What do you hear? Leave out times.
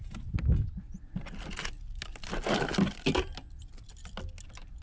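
Hands rummaging through gear in a plastic kayak for a pair of pliers: scattered clicks and knocks.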